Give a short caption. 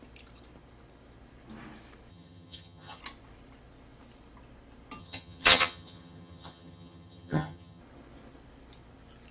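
Chopsticks and spoons clicking now and then against bowls and a metal tray during a meal, with quiet eating sounds.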